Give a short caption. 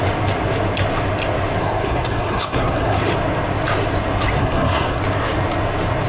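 Close-up wet eating sounds: rice and kadhi pakora squished and mixed by hand on a plate, with soft squelches and scattered sharp mouth clicks and smacks of chewing, a few of them louder.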